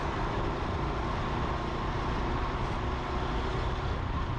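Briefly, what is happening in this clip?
Honda Super Cub C125's 125 cc single-cylinder engine and exhaust running on the move, its note rising and falling with speed and gear changes, over road noise.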